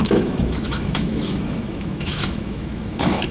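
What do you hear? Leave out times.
Irregular sharp clicks and taps of metal automatic-transmission parts, the forward clutch drum and its shaft, being handled and set down on a metal workbench, with a few soft rustles.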